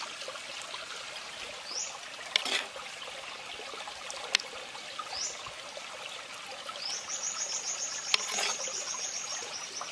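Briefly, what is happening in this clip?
Small stream running and trickling steadily.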